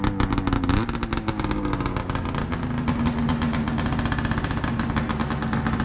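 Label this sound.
snowmobile engine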